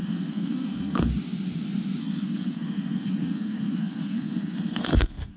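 Steady high chirring of insects, with a faint tap about a second in and one sharp knock near the end.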